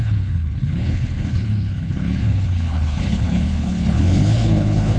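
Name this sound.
ATV engine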